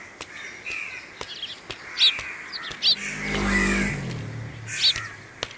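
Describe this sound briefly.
Crows cawing several times.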